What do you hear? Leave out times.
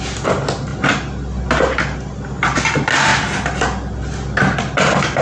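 Plastic electrical enclosure being handled and fitted together on a desk: irregular clicks, knocks and scrapes of plastic parts, over a steady low hum.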